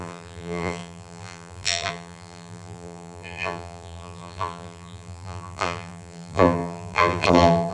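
Scattered metal clinks and knocks from fitting a new cross-drilled, slotted brake rotor onto the front hub. The loudest is a quick run of three clanks about six to seven seconds in, the last ringing briefly.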